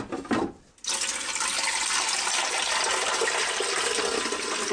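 Water poured in a steady stream into the Keurig K-Elite coffee maker's clear plastic water reservoir, starting about half a second in.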